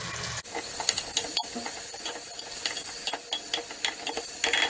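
Small-diced salted onion sizzling in olive oil in a pressure cooker as it browns, while it is stirred, the utensil scraping and clicking irregularly against the pot.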